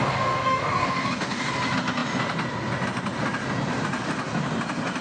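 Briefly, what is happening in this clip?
A freight train rolls past at speed.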